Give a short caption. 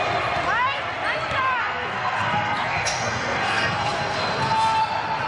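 Indoor basketball game: a ball bouncing on the hardwood court and sneakers squeaking in short bursts, over the chatter of players and spectators, all echoing in a large gym.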